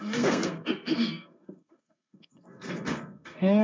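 A person's voice, soft and breathy for the first second or so, then a pause of about a second, with clearer speech starting near the end.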